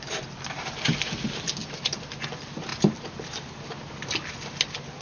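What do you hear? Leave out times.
People eating with their hands.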